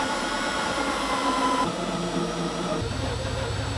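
Power drill running with a step drill bit, enlarging a hole in the plastic wing for the rear washer nozzle. The steady whir changes in pitch twice, about two and three seconds in.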